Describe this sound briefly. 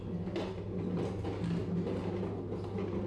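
Plastic wheels of a ride-on swing car rolling and rattling over a tiled floor, with irregular knocks, over a steady low hum.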